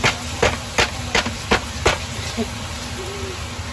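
Six sharp knocks in quick succession, about three a second, then they stop: a plastic basket being rapped against the rim of a cooking pan to shake the last leafy greens out of it.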